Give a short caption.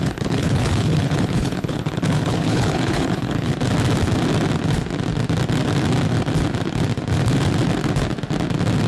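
A dense fireworks barrage: aerial shells and low-fired effects bursting so rapidly that the reports merge into one continuous, loud, deep rumble with no breaks.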